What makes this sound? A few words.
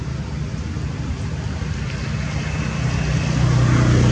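vehicle engine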